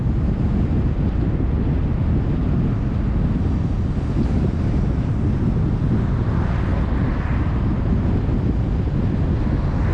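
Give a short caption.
Wind rumbling on the microphone of a moving car, with road noise: a steady low rumble throughout.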